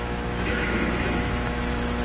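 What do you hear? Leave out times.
Steady electrical mains hum on an old recording, with a few faint clicks.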